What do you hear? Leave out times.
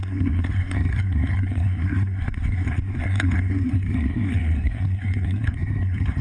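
Steady low rumble from a GoPro mounted on a cyclocross bike riding dirt singletrack: wind on the microphone and trail vibration through the mount, with scattered small knocks from bumps.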